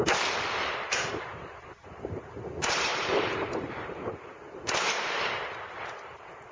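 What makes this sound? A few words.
pistol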